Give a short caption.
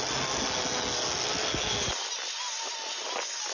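MIG welding arc crackling and hissing in several short, separately cut bursts.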